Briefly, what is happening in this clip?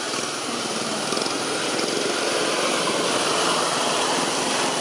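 Outdoor ambience: a steady hum of distant motor traffic with faint voices.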